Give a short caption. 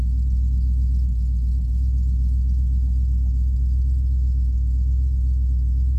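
A car engine idling steadily, with a deep, even exhaust note.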